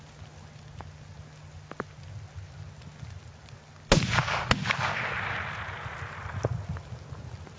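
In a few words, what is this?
rifle shot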